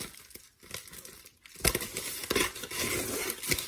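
Subscription-box packaging crinkling and tearing as it is opened by hand, in irregular handling noises that pause for about a second and then resume.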